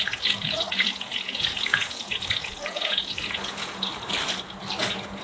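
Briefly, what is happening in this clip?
Breaded chicken strips deep-frying in hot oil in a cast-iron kazan: a steady sizzle full of sharp crackling pops.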